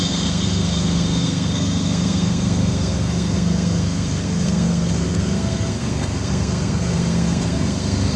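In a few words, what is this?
rumble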